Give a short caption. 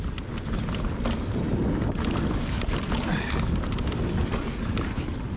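Santa Cruz Megatower enduro mountain bike descending a rough trail at speed: wind rushing over the microphone, with tyre noise and frequent rattles and knocks from the bike over roots and rocks.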